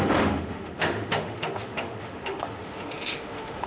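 Metal gate being opened: a loud clatter at the start, then scattered clicks and knocks.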